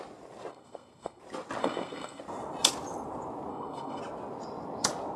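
Rustling and light knocks of tent fabric and bedding being handled, then a steady rushing noise from about two and a half seconds in, broken by two sharp clicks.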